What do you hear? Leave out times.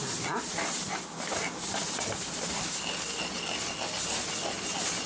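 Spoon rubbing and scraping wet Aleppo pine seed (zgougou) paste through a fine mesh sieve, a steady raspy hiss.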